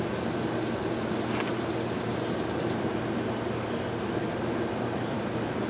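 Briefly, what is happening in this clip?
Honeybee colony humming steadily around an open top-bar hive as a comb of bees is lifted out.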